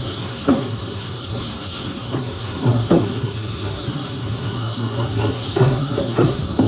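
Water-saturated sponge head of a Grill Rescue brush hissing into steam as it is scrubbed across grill grates heated to about 400°F, with several short scrubbing strokes.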